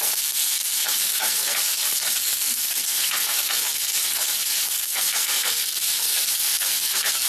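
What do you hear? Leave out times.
Wide rice noodles, egg and sauce sizzling in a nonstick frying pan, with a steady hiss and many short scrapes and clicks as a slotted spatula stirs and turns them.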